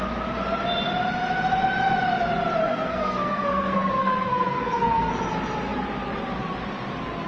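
A siren wailing: one slow rise in pitch for about two seconds, then a long slow fall, over a steady low hum.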